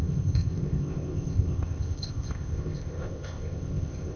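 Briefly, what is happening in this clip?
Insects in woodland trees: a steady high drone with rapid repeated chirps, over a low rumble from the handheld phone's microphone.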